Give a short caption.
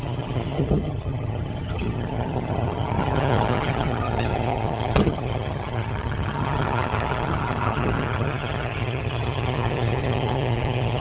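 Peterbilt 379 semi truck's diesel engine idling with a steady low hum.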